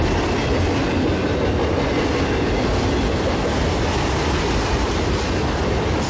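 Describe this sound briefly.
A freight train of autorack cars rolling past at speed: steady wheel-on-rail noise with occasional sharp clicks.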